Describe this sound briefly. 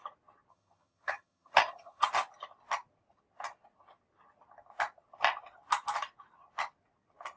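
Hand-cranked wooden automaton being worked and handled: its wooden mechanism and parts click and knock irregularly, often several in quick succession.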